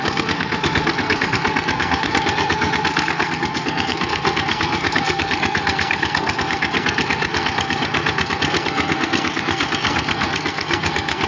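Kubota RT-series two-wheel tractor's single-cylinder diesel engine running steadily at speed while pulling its trailer, a rapid, even, percussive chug of firing strokes.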